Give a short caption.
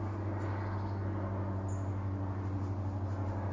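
A steady low hum throughout.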